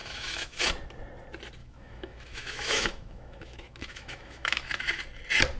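Stainless steel blade of a cheap folding pocket knife slicing through a cardboard packaging card, in about four separate cuts.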